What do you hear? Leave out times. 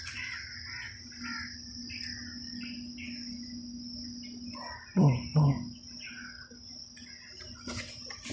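Outdoor ambience of a steady, high insect trill with birds chirping on and off.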